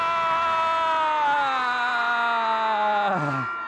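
A crowd of schoolchildren shouting a long cheer together. It is one held note that slides slowly lower and breaks off about three seconds in.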